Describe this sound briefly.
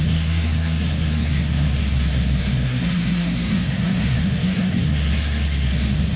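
DTZ 4244H mini tractor's diesel engine revving hard and held at high revs under load as the tractor struggles in deep mud.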